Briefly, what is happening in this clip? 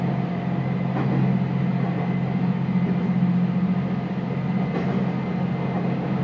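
Diesel railcar (a JR West KiHa 120) running at steady speed through a single-track tunnel, heard from inside the car. Its engine gives a steady low drone under the rumble of wheels on rail, with a faint high whine and a few scattered wheel clicks.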